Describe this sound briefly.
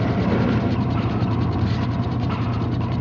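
Dense, rapid mechanical clicking and whirring, like a ratchet or gear train turning, over a steady low hum.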